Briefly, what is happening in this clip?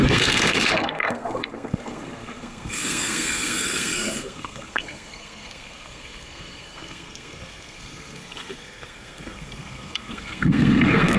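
Underwater recording of a scuba diver breathing through a regulator.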